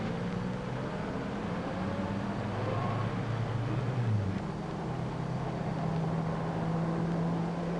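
Low, steady droning hum with faint background noise and no speech. The lower tone of the hum drops away just past the middle.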